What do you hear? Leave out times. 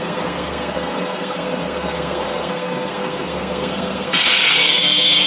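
TIG welding arc on aluminum sheet.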